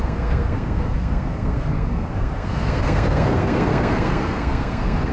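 Beach ambience of wind rumbling on the microphone over a steady wash of surf. A broad rush of noise swells and fades in the middle.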